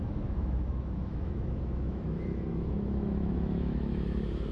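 Road traffic passing close by at low speed: cars and a small motorcycle. An engine drone swells about halfway through as a pickup truck and a motorcycle drive past.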